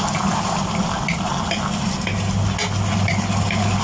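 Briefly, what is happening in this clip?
Chilli bean sauce simmering and sizzling around a braising fish in a wok, as a wooden spatula stirs and scrapes the pan, over a steady low hum.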